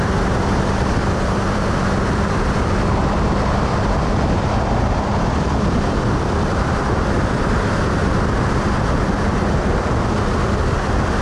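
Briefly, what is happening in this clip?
Motorcycle engine running at a steady cruise under a constant rush of wind and road noise.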